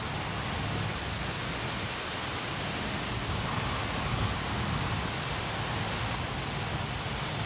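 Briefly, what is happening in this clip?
Steady rushing noise of a tall waterfall falling down a forested cliff. A faint, wavering high tone comes and goes several times over it.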